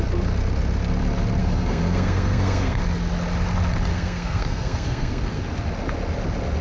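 A vehicle's engine running at low speed as it drives slowly, with a held low hum in the middle and a couple of knocks about two and a half and three and a half seconds in.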